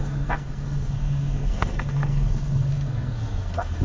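A steady, low engine hum that drops to a lower pitch about three and a half seconds in, with a few light clicks and rustles close by.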